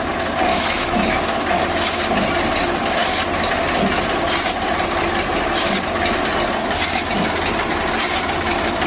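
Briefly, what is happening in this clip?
Tractor engine running steadily while it drives a belt-powered chaff cutter through its rear wheel.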